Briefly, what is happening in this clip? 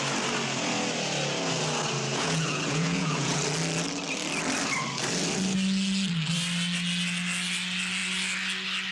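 Ferrari D50's V8 racing engine running hard, its pitch rising and falling again and again through acceleration and gear changes.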